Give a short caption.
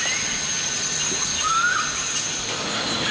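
Outdoor ambience of scattered bird calls, short chirps and whistles, over a steady high-pitched hum.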